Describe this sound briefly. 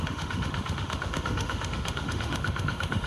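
Single-cylinder diesel engine of a two-wheel walking tractor running hard with a fast, steady knock, its lugged wheels churning a trailer loaded with rice sacks through deep mud.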